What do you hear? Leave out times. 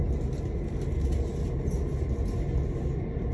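Steady low rumble of a passenger train running along the track, heard from inside the carriage.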